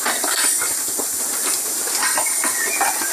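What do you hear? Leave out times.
Cattle moving and feeding in a dirt-floored shed.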